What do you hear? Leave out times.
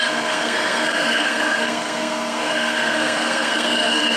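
Wood lathe running with a hand-held turning tool cutting a small softwood spindle.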